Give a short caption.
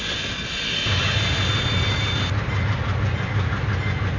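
Freight train boxcars rolling past with steel wheels squealing on the rails.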